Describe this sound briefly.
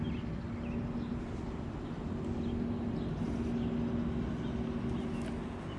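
Outdoor ambience.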